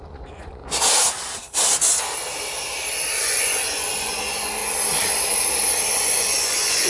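Compressed air bursts twice and then hisses steadily out of the tractor's red emergency (supply) air line, just uncoupled from the trailer at the glad hands. This is the truck's air system venting and its brake air pressure dropping during the air brake test.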